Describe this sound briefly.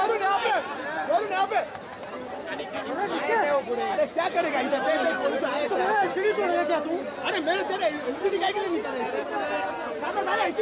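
Crowd chatter: many voices of a packed crowd talking at once, overlapping with no pause.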